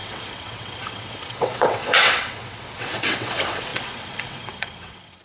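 Workbench handling noises: a few light knocks and clicks and one short, loud clatter about two seconds in, then smaller knocks, over a faint steady hum. The sound fades out just before the end.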